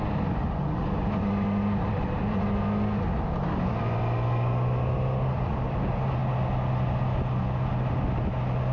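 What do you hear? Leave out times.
A vehicle engine running at a steady cruise under heavy wind and road noise.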